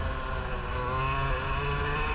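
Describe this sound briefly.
Parilla SS20 two-stroke kart engine heard from on board the kart, revving under load.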